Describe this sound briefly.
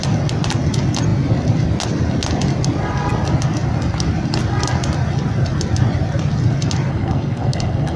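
Open fire of dry grass and brush burning, with scattered sharp crackles and pops over a steady low hum.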